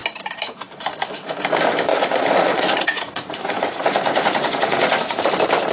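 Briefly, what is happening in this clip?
Small hand ratchet clicking fast and evenly as it is worked to tighten a fitting on the heater's hose connections, a few separate clicks first.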